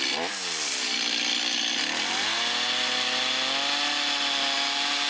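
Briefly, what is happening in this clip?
Gas chainsaw cutting into a wood carving, held at high revs for long stretches.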